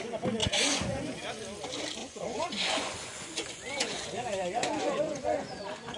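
Several people talking at once in the background, overlapping voices with no single speaker clear, and a few brief scrapes and knocks.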